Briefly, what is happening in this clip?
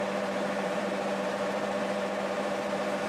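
A steady hum with a few constant tones and an even hiss beneath, unchanging throughout.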